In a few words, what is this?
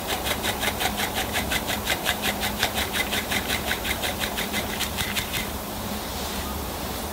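sieve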